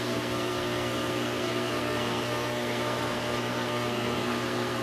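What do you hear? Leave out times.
Steady electrical hum of aquarium equipment: a low, even drone with several steady tones above it and faint hiss, unchanging throughout.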